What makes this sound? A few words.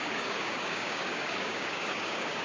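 rain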